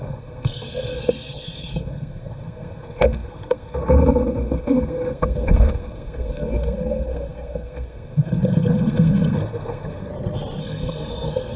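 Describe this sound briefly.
Scuba diver breathing underwater through a regulator: a rush of exhaled bubbles and a hiss on the inhale.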